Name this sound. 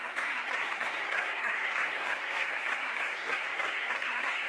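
applause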